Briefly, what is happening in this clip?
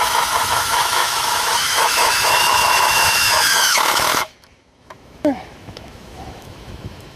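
Cordless impact driver driving self-tapping duct screws through a galvanized sheet-metal chimney cap.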